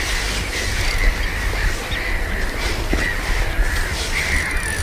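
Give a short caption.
Birds calling steadily, short wavering calls repeating one after another, over a steady low rumble.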